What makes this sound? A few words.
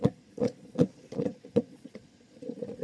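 churning stick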